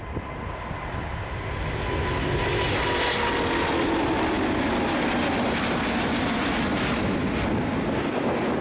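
Airbus A350-900's twin Rolls-Royce Trent XWB jet engines at takeoff power on departure. The engine noise grows louder about two seconds in and then holds steady, with a thin fan whine slowly falling in pitch.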